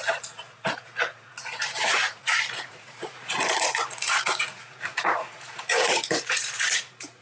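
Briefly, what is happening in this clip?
Cardboard blaster box and foil wrappers of 2020 Bowman baseball card packs being handled and torn open: irregular crinkling, rustling and ripping in bursts.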